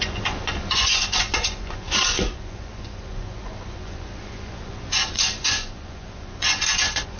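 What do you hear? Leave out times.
Small metal wheel-assembly bolts clinking and rattling as they are handled and set into the bolt holes of a three-piece wheel's centre and lip. The clicks come in short, irregular clusters with pauses between them.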